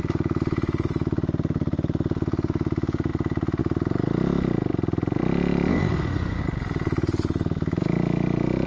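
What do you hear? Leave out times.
Kawasaki KX250F motocross bike's single-cylinder four-stroke engine idling steadily.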